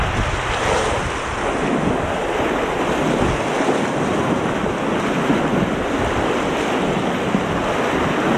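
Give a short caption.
Whitewater rapids rushing steadily around a packraft riding through them.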